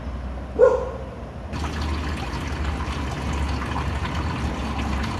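Steady trickle of spring water running at a stone spring house, starting abruptly about one and a half seconds in. Before it, about half a second in, comes a single short hooting call.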